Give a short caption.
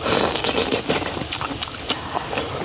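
Eating at the table: scattered clicks and scrapes of chopsticks and dishes.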